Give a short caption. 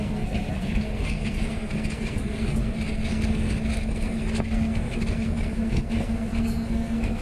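Engine and road noise heard from inside a moving road vehicle: a steady engine drone over a loud rumble of tyres and wind.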